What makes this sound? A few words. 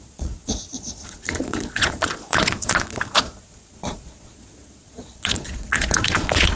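dog chewing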